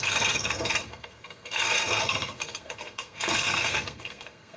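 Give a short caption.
Manual chain hoist lowering an engine.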